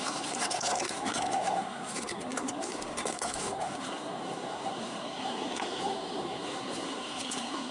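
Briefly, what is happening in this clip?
Paper handling and a glue stick in use on craft paper: rustling, rubbing and a few sharp clicks and taps.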